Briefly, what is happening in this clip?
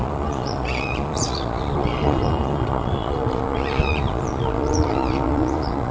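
Small birds chirping, with many short, sharp calls scattered all through, over a steady background rush of outdoor noise.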